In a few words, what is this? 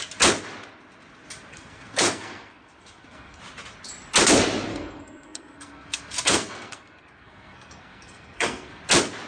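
gunshot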